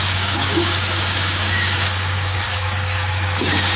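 Crushed shallots and dried chilli flakes sizzling steadily in a little oil in a pan over a low flame, with a couple of faint clicks near the end.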